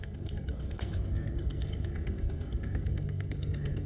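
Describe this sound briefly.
Slingshot shots firing 6 mm steel balls.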